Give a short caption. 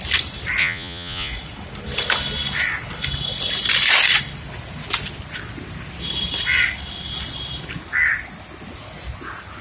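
Dry coconut palm fronds and a dried coconut flower sheath being snapped and torn apart by hand for fire kindling: a string of sharp, uneven cracks and crackles. A bird calls briefly now and then.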